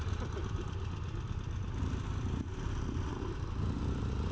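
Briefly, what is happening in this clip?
Harley-Davidson XR1200's air-cooled 1200 cc V-twin running at a steady, low idle.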